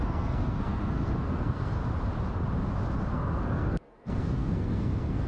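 Steady road and engine noise of a car driving at speed on a highway, with a brief drop to near silence about four seconds in.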